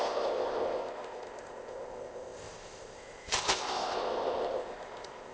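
Gunshots from a Vz. 61 Skorpion pistol in .380 ACP, fired in quick strings: a shot right at the start and a rapid burst of about three shots nearly three and a half seconds in. A long rolling echo fades out after each string.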